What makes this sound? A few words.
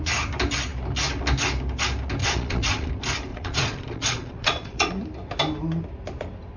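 ratchet wrench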